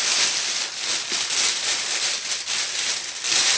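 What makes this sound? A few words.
plastic wrap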